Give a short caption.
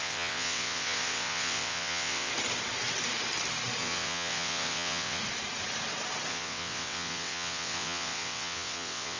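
Postwar Lionel 736 Berkshire O-gauge model steam locomotives running on three-rail track: a steady mechanical rumble and rapid clatter of motors and wheels.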